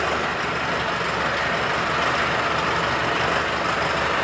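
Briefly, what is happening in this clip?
Mahindra 8560 diesel tractor engine working hard under full load as the tractor pulls against a chained load cell, with its tires spinning on the sandy concrete floor.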